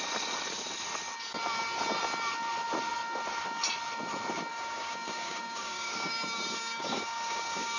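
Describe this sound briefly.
Wood lathe spinning a vase blank while a hand-held turning tool cuts it on the tool rest: a continuous scraping rasp of steel on wood with dense small ticks.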